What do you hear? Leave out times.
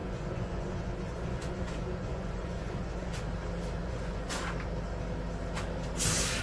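Scania Citywide CNG city bus idling with its five-cylinder gas engine, heard inside near the driver.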